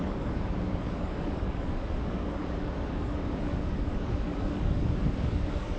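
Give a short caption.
500 Series Shinkansen train moving slowly along the platform close by: a steady loud rumble with a faint held hum.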